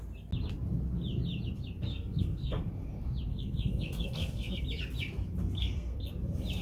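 Birds chirping in quick runs of short, high notes, over a low, steady rumble.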